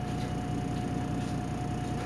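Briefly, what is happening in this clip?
MAN NL223 city bus's diesel engine idling at a stop: a steady low rumble with a steady high-pitched whine over it.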